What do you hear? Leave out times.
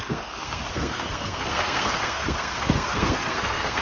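Steady rushing noise of wind on the microphone, mixed with the hiss of cross-country skis gliding along a groomed track. Now and then a low gust buffets the microphone.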